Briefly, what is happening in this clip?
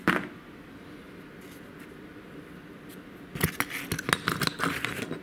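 Small parts handled on a cardboard-covered bench: sharp clicks, scraping and light clatter of a plastic servo and a pressed-steel flanged bearing. The sounds come in short groups.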